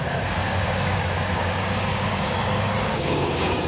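Engine of a big lifted pickup on oversized tyres running steadily under load while it tows a small pickup on a strap. A thin high whine rides over it and stops about three seconds in.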